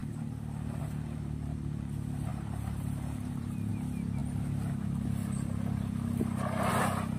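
Engine of a soil-sampling drill rig running steadily at a low idle, with a brief swell of rushing noise near the end.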